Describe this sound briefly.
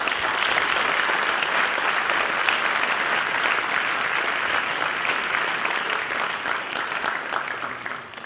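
Large congregation applauding.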